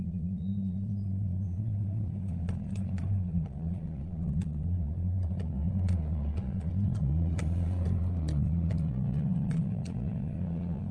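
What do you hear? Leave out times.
Full-size Z71 pickup truck in four-wheel drive high, heard from inside the cab while driving slowly over soft beach sand: a steady low engine rumble whose pitch rises and falls.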